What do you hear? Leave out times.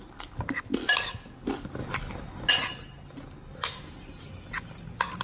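Mouth sounds of someone eating cake and ice cream, chewing and smacking, with sharp clicks of a metal spoon against a ceramic bowl scattered throughout.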